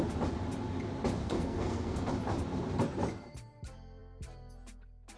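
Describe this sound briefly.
Electric passenger train running at speed, heard from the driver's cab: a steady rumble with rail clatter.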